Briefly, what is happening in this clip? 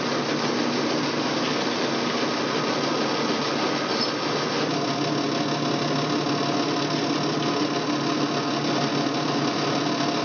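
Benchtop drill press running steadily.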